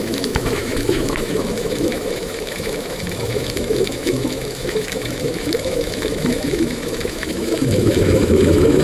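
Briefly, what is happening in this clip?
Scuba diver's exhaled bubbles from a regulator, heard underwater.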